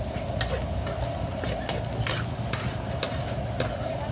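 Metal spatula scraping and clinking against a steel wok as rice is stir-fried over a steady sizzle. Sharp clinks come irregularly, about one every half second.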